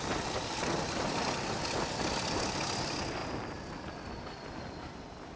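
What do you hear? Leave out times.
Rail running noise of a moving train heard from an open carriage window: a steady rumble of wheels on track.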